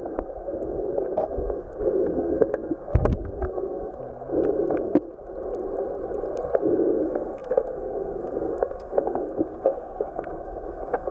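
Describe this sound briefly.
Muffled underwater water noise picked up by a submerged camera.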